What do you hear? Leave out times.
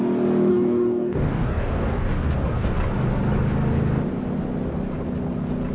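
Ford F-150 Raptor pickup's engine and exhaust under hard driving.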